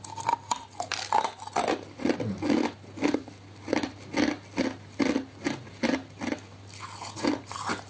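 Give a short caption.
Hard, clear ice cubes being bitten and chewed: a steady run of sharp crunches and cracks.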